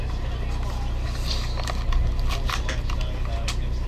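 A small cardboard box being handled and opened by hand: a few sharp clicks and scrapes of the cardboard flaps, the loudest near the end, over a steady low hum.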